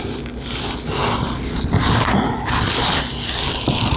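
Paper rustling and crinkling as a diamond painting canvas and its paper cover sheet are unrolled and pressed flat by hand, with a sharp crackle about two seconds in.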